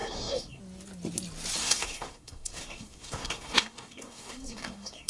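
Wood fire crackling on an open hearth, with scattered sharp snaps and pops, the loudest a little under four seconds in. A low, steady hum runs underneath for several seconds.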